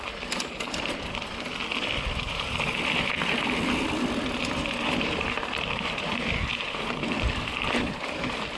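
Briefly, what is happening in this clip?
Mountain bike riding a dirt singletrack: a steady crackling rush of tyres over dirt and stones.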